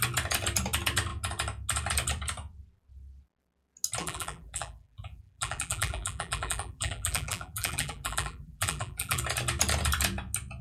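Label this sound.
keyboard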